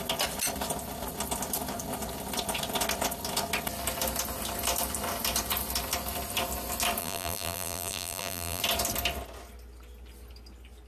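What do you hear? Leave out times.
A steady machine-like hum made of several fixed tones.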